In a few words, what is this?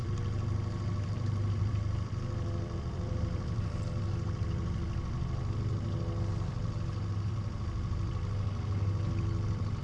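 outboard motor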